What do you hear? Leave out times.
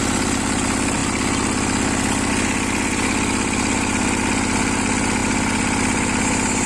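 Single-cylinder engine of a Landmaster two-wheel tractor running steadily, belt-driving a portable sawmill's spinning circular saw blade.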